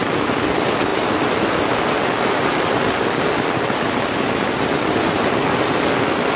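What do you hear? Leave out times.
Heavy rain falling steadily on an umbrella held overhead and on the surrounding leaves and grass, a dense, even hiss of drops with no letup.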